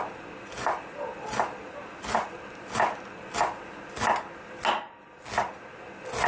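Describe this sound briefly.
Kitchen knife chopping fresh dill on a wooden cutting board.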